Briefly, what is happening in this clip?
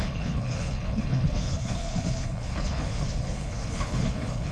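R62A subway train running along the track, heard from inside the lead car: a steady rumble of wheels on rail with clicks from rail joints.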